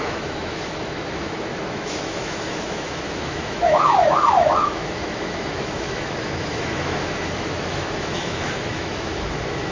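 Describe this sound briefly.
Steady running noise heard from inside a city bus driving on wet streets.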